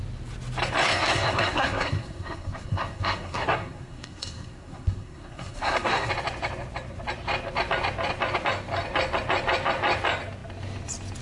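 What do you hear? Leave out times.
A cleaning cloth rubbed against the edge of a Sony Xperia Z5 Compact smartphone in two spells of quick back-and-forth wiping strokes.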